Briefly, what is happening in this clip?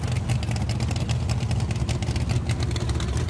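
Loud drag-race car engine idling with a rough, lumpy beat.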